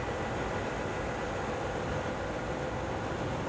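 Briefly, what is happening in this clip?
Diesel engines of parked decorated heavy trucks idling together, a steady drone.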